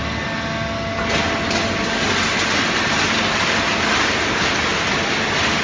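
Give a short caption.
Fully automatic horizontal hydraulic cardboard baler running: a steady mechanical din with a hum from its motor.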